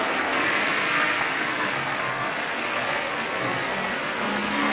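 Steady wash of city traffic noise, even and unbroken. A faint low steady hum joins near the end.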